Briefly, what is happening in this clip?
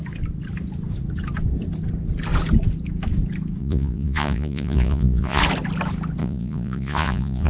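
Longline being hauled in by hand over the side of an outrigger canoe: irregular knocks, rustles and small splashes of line and water against the hull, over a steady low hum and wind.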